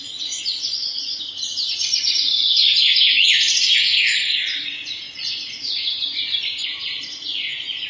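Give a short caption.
Birdsong.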